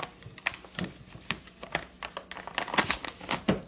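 Quick, irregular clicks and knocks of kitchen utensils and containers being handled while ingredients are measured, densest and loudest about three seconds in.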